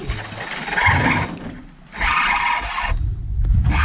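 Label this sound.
fishing reel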